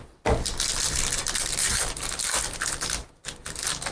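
A trading card pack's wrapper crinkling and tearing as it is opened, with cards being handled. The noise runs for about three seconds, with a few short rustles near the end.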